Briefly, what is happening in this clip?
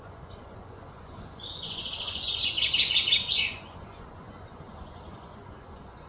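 Outdoor wildlife calls.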